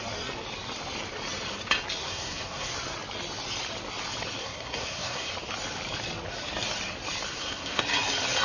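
A steel ladle stirring a pot of milky liquid cooking on the stove, over a steady hiss. The ladle clinks sharply against the pot about two seconds in and again near the end.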